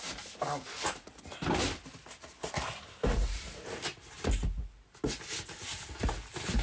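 Handling noise of cardboard boxes and packaging being picked up and moved: irregular rubbing, rustling and light knocks, with a few dull thumps.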